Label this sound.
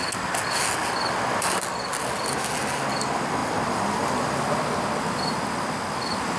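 cricket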